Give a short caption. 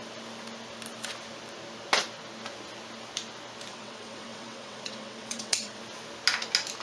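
Sharp metal clicks and clinks of hardware being handled at an ATV's front wheel hub.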